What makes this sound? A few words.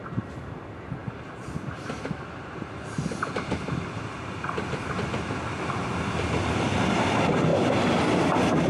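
train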